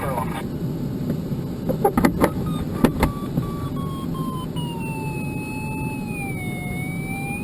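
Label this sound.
variometer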